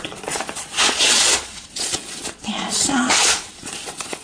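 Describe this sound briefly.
Pencil scratching and paper shuffling.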